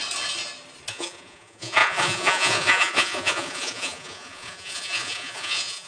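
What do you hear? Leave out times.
Stainless steel ash-sifting screen scraping and clinking against the floor and walls of a wood stove's firebox, with coals and ash rattling in the mesh, in repeated bursts of clatter with short pauses between.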